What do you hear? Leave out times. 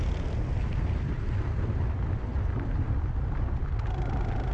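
Go-kart engine running at speed, heard through heavy wind rumble on the onboard microphone.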